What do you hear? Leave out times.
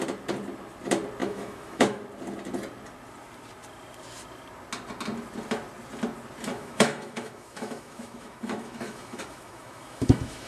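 Screwdriver backing screws out of the sheet-metal case of a Grants fan-forced heater, with scattered clicks and knocks of screws and metal parts being handled and the heater being moved about.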